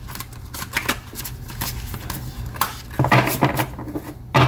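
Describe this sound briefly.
A deck of oracle cards being shuffled by hand: a run of quick, light card slaps and riffles.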